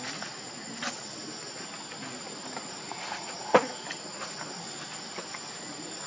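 Steady high-pitched insect chorus, like crickets shrilling, with a single sharp click about three and a half seconds in.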